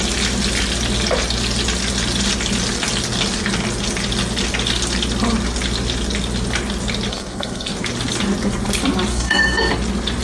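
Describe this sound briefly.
Potato-and-chicken pasteles frying in hot oil in a skillet: a steady sizzle.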